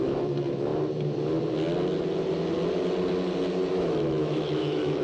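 Four speedway bikes, each with a 500cc single-cylinder methanol-burning engine, revving hard together at the start gate, then accelerating away as the race starts. The pitch wavers up and down with the throttle.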